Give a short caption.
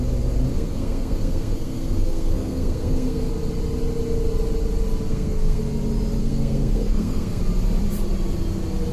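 City bus engine and road noise heard from inside the passenger cabin while under way: a steady low drone.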